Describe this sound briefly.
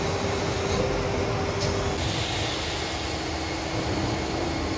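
Large KraussMaffei injection moulding machine running: a steady mechanical din with a humming whine whose pitch shifts a few times as the machine moves through its cycle.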